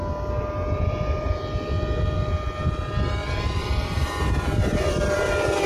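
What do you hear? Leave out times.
Electric motor and propeller of a World Models Voodoo Mustang RC warbird (E-flite 525kv motor) whining in flight.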